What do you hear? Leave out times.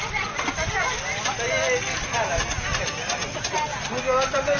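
Background voices of people talking at a distance.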